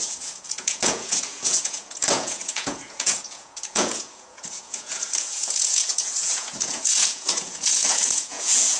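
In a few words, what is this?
cardboard box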